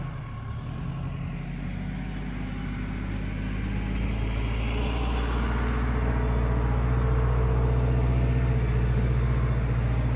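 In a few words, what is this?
forklift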